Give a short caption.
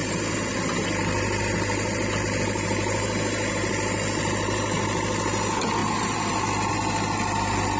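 JCB 3DX backhoe loader's diesel engine running steadily close by, its note and load shifting a few times as the backhoe arm works.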